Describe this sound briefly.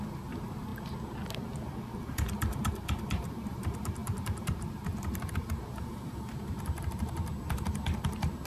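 EPSON Direct Endeavor NY40S laptop keyboard keys being pressed one at a time along the function-key row, giving sharp key clicks in quick runs with pauses between them.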